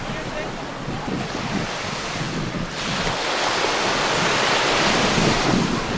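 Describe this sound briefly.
Sea waves breaking and washing up on a beach.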